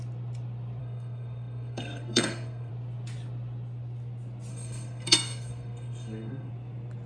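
Metal kitchen utensils clacking on a hard kitchen surface twice, a few seconds apart; the first comes as the kitchen shears are set down. A steady low hum runs underneath.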